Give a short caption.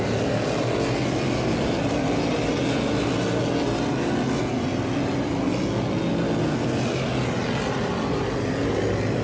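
A pack of modified race cars' V8 engines running hard around an oval, a steady loud drone whose pitch sweeps up and down as the cars come through the turns and down the straights.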